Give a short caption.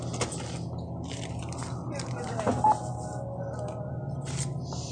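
Self-checkout barcode scanner beeping as items are scanned.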